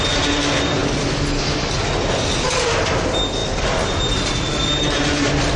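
Empty freight hopper wagons rolling past close by: a steady rumble of steel wheels on rail, with a thin high wheel squeal that comes and goes. A louder clank comes about two and a half seconds in.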